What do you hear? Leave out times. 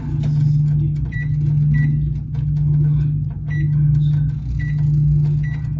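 A kitchen appliance humming steadily.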